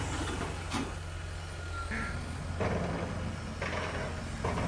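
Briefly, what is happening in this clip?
A steady low engine hum, like a heavy vehicle running, with several sharp knocks over it.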